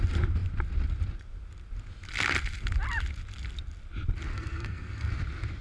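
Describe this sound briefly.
Storm wind buffeting the microphone over the steady noise of heavy surf breaking against a seawall.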